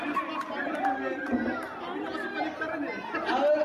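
Several people chattering and talking over one another in a large hall, with one voice rising louder about three and a half seconds in.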